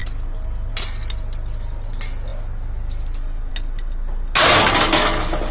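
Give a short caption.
A run of sharp clicks and clinks.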